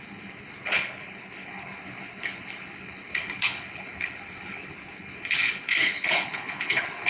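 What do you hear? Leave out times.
Irregular clicks and light knocks of small metal bolts and nuts being handled and fitted into a heat press's base plate during assembly.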